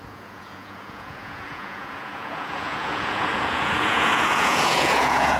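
A vehicle passing close by: a rushing noise that swells over a few seconds, peaks about four and a half seconds in, then falls away quickly.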